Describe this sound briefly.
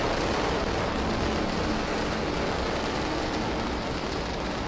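Falcon 9 first stage's nine Merlin 1D rocket engines rumbling as the rocket climbs away after liftoff. The roar is steady.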